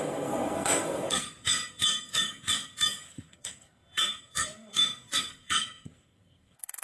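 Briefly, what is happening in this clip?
Hand hammer forging a golok blade of bearing steel on an anvil.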